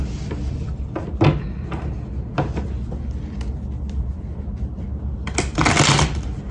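A tarot deck being shuffled by hand: a few light card taps, then a longer rustle of shuffling about five and a half seconds in.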